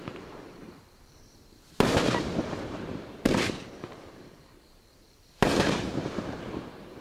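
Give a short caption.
Riakeo Max Load #4, a 1.4G 500-gram fireworks cake, firing shot after shot.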